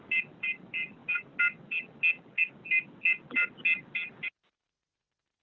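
Temperature-screening software's elevated-temperature alarm beeping through a computer's speakers: about fifteen short, high beeps, roughly three a second. The alarm is set off by a high reading from a hot cup of tea held near the face. The beeping cuts off abruptly a little over four seconds in.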